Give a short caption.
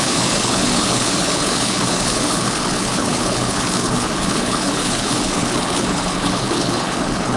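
Waffle batter sizzling on the hot plates of a Takada ISB-068 electric waffle maker as it is poured, over a steady background hum.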